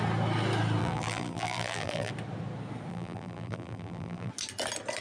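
Steel parts clinking and knocking against each other and the steel workbench as they are handled, in a few sharp clinks around the middle and a quick cluster near the end. A steady low hum runs underneath and stops shortly before that final cluster.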